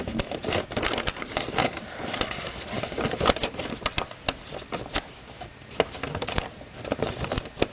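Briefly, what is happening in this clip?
Paper rustling and crinkling by hand as square sheets are folded and creased into origami Sonobe units: irregular soft swishes and sharper crackles.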